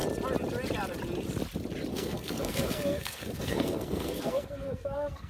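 Wind rumbling on the microphone over open water, with short snatches of a voice.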